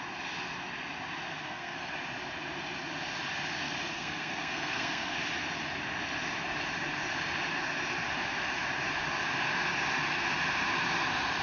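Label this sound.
airplane engine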